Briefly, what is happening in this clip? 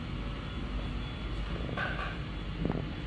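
Steady factory-floor background hum and rumble.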